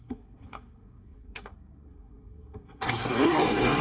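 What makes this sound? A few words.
vacuum cleaner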